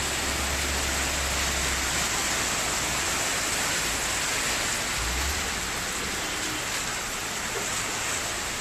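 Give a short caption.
Steady hiss of heavy rain and water rushing across a flooded street as vehicles drive through it.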